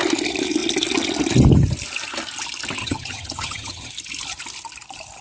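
Water pouring into a plastic bucket of muddy water and over a plastic toy truck being rinsed, with a short dull thump just under two seconds in. After the thump the pouring turns to a quieter trickle that fades.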